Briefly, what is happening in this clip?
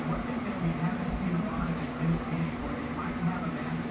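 Indistinct voices from a television playing in the room, over a steady low hum.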